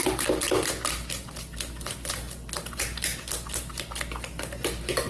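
A fork stirring thick banana cake batter in a mixing bowl, with rapid, irregular clicks of the fork against the bowl.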